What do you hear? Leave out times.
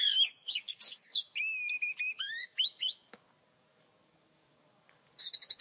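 Oriental magpie-robin singing: three long bouts of varied high whistles, warbles and trills.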